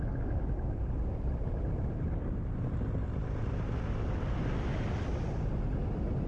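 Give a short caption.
Powered paraglider (paramotor) engine and propeller running steadily behind the pilot, loud and constant, with wind rushing past the camera in flight.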